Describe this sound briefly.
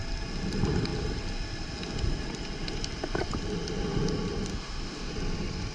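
Underwater ambience picked up by a submerged camera.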